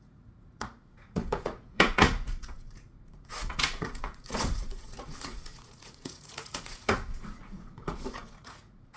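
Plastic shrink-wrap crinkling and tearing as it is stripped off a metal trading-card tin, with light knocks of the tin being handled. The crackling starts about half a second in and comes in irregular bursts.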